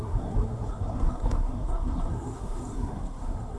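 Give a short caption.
Steady low road and engine rumble of a moving car heard from inside the cabin by a dashcam.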